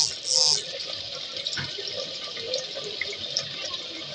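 Chicken and ginger-garlic paste sizzling in oil in a clay handi: a steady faint crackle with scattered small pops, after two short hissing bursts in the first second.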